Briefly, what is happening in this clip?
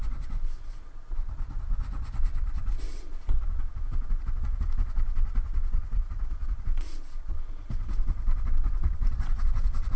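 Wax crayon rubbing back and forth on paper in quick strokes as an area of a drawing is coloured in.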